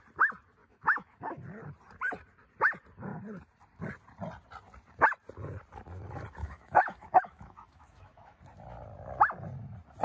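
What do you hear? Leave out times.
A husky and wolf dog pups play-fighting: short, sharp barks and yips in quick runs.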